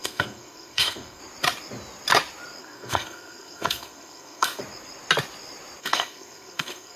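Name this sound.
hoe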